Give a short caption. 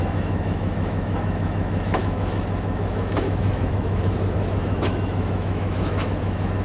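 Freight train tank wagons rolling past close by: a steady low rumble with repeated clacks of the wheels over the rail joints, and a few thin, high wheel squeals.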